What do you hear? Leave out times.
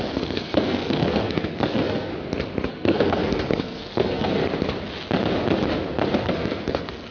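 Fireworks going off in a dense, continuous barrage of rapid bangs and crackling, with rockets bursting overhead.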